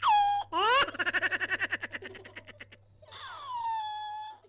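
High-pitched, giggly laughter: a squeal that rises and falls, then a fast run of 'ha-ha-ha' pulses, then another long falling squeal about three seconds in. It is most likely a laugh dubbed over the grinning monkey rather than the monkey's own call.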